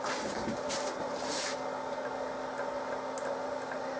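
Dividing head being turned by hand to rotate the clamped cylinder block: light clicks and a short rub or hiss over a steady hum.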